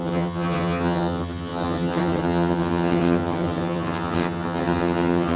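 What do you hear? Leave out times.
Motocross bike engine under hard acceleration. Its pitch climbs and drops again several times as the rider opens the throttle and shifts gears.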